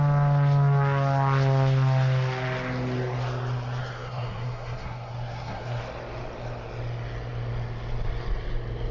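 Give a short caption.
Twin turbocharged six-cylinder piston engines and propellers of a Cessna 414A Chancellor at take-off power.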